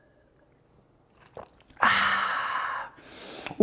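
A man drinking, quiet at first, then a small mouth click about one and a half seconds in, followed by a loud breathy 'ahh' exhale lasting about a second after he swallows, trailing off into softer breathing.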